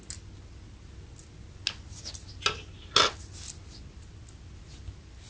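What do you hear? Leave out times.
Small metal rhinestone charms clicking and clinking as they are handled and set down: scattered light clicks at uneven intervals.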